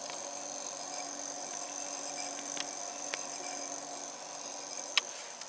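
Electric bike hub motor spinning its wheel freely on a bench test run, driven by a repaired 18-FET controller: a steady electric whine made of several high tones. A few sharp clicks cut through it, the loudest about five seconds in.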